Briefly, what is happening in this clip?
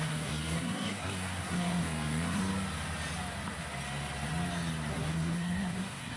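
Off-road 4x4 truck's engine revving up and down over and over as it churns through a deep mud pit, with mud and water sloshing beneath.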